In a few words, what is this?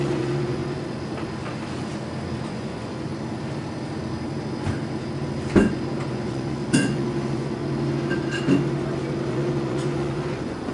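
kitchen utensils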